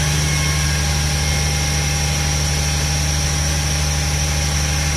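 Six-cylinder diesel engine of a feedwater pump running at a steady speed just after starting, with a steady high whine above the engine note.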